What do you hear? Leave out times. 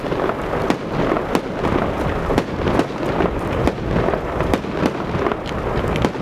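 Fireworks display: aerial shells bursting overhead in a dense, unbroken barrage of bangs, pops and crackling stars.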